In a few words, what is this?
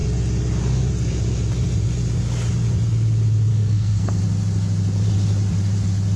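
jeep engine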